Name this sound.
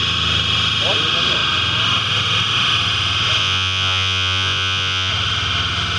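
car engine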